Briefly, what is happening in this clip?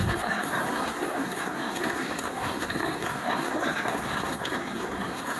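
Milking machine running: a steady mechanical hiss with many small clicks and rattles throughout.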